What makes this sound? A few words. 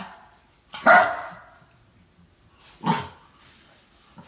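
dog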